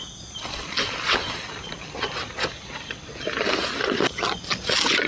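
Rummaging through gear inside a tent: rustling and scraping of bags and fabric, getting louder and busier over the last two seconds.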